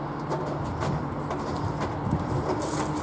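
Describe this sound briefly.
Open-air ambience with a pigeon cooing faintly, low and steady, and scattered soft knocks from a horse's hooves on turf.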